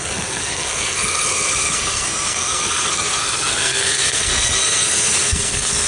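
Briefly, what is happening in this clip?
Electric motor and gearbox of a 1/10-scale RC rock crawler on rubber track units, whining steadily as it climbs a dirt hill.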